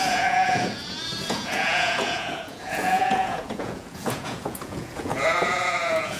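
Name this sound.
sheep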